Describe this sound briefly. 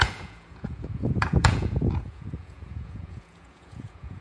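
Kitchen knife knocking on a wooden cutting board as garlic is crushed under the flat of the blade with the hand.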